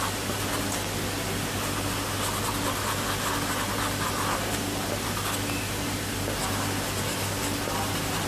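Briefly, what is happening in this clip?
A drawing tool scratching and rubbing on paper in repeated shading strokes, with a few short sharp ticks.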